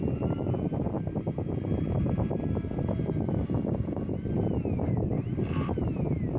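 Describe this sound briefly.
RS-775 brushed DC motor spinning at high speed, a rough buzzing run with fine crackle and a high whine that slides up and down in pitch.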